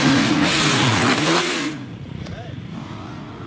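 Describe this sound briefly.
Motocross bike engine revving, its pitch dropping and climbing again several times.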